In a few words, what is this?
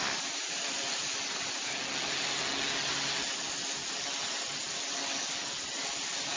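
pressure washer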